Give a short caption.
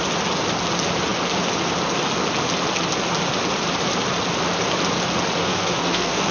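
Steady rain falling: an even hiss with scattered ticks of individual drops.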